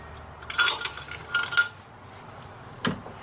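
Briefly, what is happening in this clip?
Metal clinks and knocks of hand tools and parts being handled in a car's engine bay, some with a brief ring, irregular rather than rhythmic.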